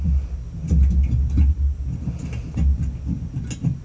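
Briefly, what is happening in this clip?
Hands working a bolt on a lawn tractor's exhaust: scattered small metallic clicks and taps.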